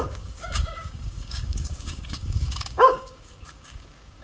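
A dog barking: one bark right at the start and another about three seconds in, over a low rumble.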